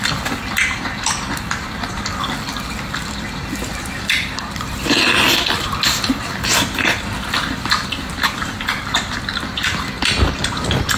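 Close-miked eating of small octopus in spicy sauce: wet mouth sounds of sucking, biting and lip-smacking, with sharp clicks scattered throughout and a longer, louder wet burst about five seconds in.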